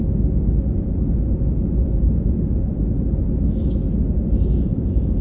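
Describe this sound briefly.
Steady low rumble of an Airbus A319-112's CFM56 turbofan engines and rushing airflow, heard inside the passenger cabin at a window seat during the climb after takeoff.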